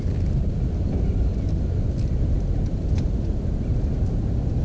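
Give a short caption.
Steady low rumbling background noise.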